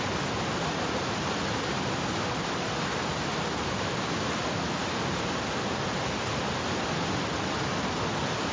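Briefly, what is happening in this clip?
Flash-flood water rushing and churning in a loud, dense, steady rush.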